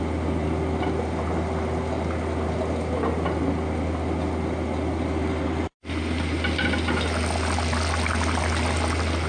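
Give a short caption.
Covered pot simmering on a gas stove over a steady kitchen hum.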